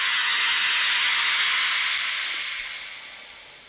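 Horror-film shock sting: a high hissing wash, like a struck cymbal, hits at the start and fades away over about three seconds.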